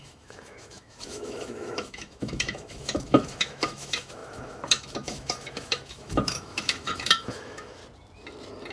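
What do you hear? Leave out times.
Metal tools and parts clinking and scraping against the cast-iron frame of a Stuart steam engine while parts are worked loose inside its crankcase.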